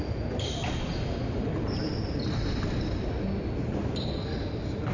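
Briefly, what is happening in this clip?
Basketballs bouncing on a hardwood gym floor, with repeated sharp knocks. Between them come short high squeaks of sneakers on the court.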